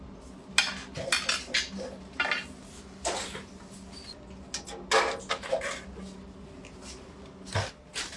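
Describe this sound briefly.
Irregular knocks and clatter of bakery work over a steady low hum.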